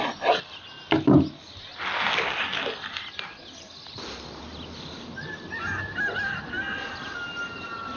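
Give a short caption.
Birds calling, farmyard fowl among them.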